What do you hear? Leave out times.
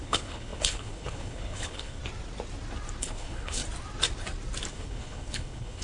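Close-miked eating: chewing and biting with many sharp, irregular mouth clicks, over a low steady hum.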